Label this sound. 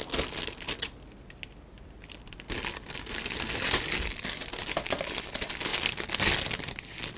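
plastic bag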